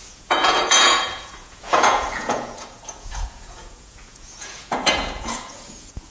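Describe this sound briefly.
Metal lathe fittings being handled and repositioned: an irregular series of metallic clanks, knocks and short scrapes.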